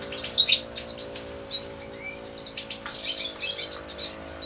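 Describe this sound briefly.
European goldfinches calling in an aviary: many short chirps and twittering notes.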